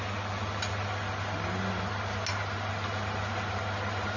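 Steady hum and hiss of a kitchen stove with the tinola simmering in the wok, and two sharp clicks, about one second and nearly two and a half seconds in, of a ladle knocking against the wok.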